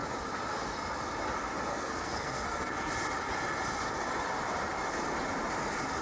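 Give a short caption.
Steam locomotive hauling a goods train of steel mineral wagons past, the wagon wheels clattering steadily over the rail joints.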